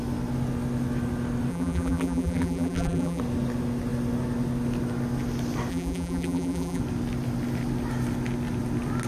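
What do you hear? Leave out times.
A steady low machine hum.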